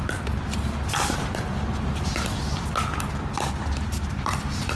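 Pickleball rally: the sharp, hollow pock of paddles hitting a plastic pickleball, about eight hits and bounces in quick, uneven succession.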